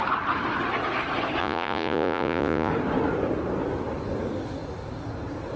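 A British Aerospace Hawk T1A jet trainer's Rolls-Royce Turbomeca Adour turbofan, roaring as the jet flies overhead. The roar swells to its loudest and harshest about one and a half to two and a half seconds in, eases off, then builds again near the end.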